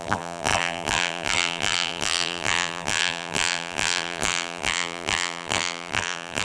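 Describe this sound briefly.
A tent peg being driven into grassy ground with a mallet.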